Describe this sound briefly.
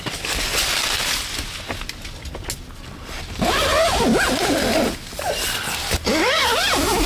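Tent door being closed up: heavy fabric rustling and a sharp knock.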